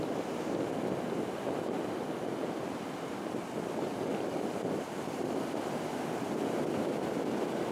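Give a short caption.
Small waves breaking and washing up on a sandy beach.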